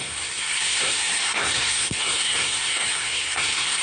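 Onions and capsicum sizzling in oil in a steel kadai while a metal spatula stirs and scrapes them, with a few sharp clicks of the spatula against the pan, the loudest about a second and a half and two seconds in.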